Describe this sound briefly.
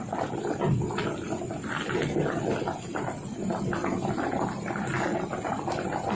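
Thick coconut-milk rendang sauce with beef ribs simmering in a frying pan: continuous bubbling and popping as the liquid cooks down.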